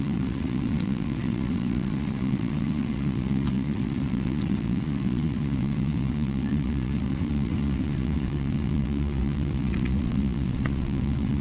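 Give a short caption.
Jet airliner taxiing, heard inside the cabin: a steady low rumble of the engines and rolling gear.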